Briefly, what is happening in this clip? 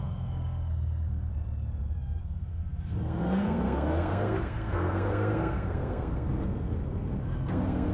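A manual-transmission V8 at full throttle in a highway roll race, its note climbing through the gears under heavy wind rush.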